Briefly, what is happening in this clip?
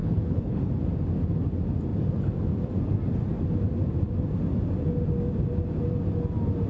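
Steady cabin noise of an Airbus A318 airliner landing: engine and airflow noise with a steady hum running through it.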